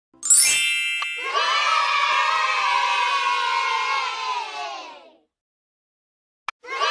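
A bright chime with a rising sparkle, then a crowd of children cheering for about four seconds. After a short silence and a click, the children's cheering starts again near the end.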